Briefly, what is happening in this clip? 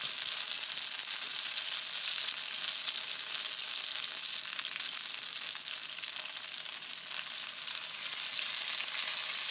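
Hot oil sizzling steadily in a skillet as folded bean-and-cheese tortillas shallow-fry.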